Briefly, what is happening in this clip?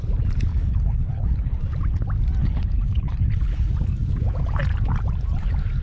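Shallow river water lapping, trickling and gurgling around a whitebait net and a wader's legs, under a steady heavy low rumble.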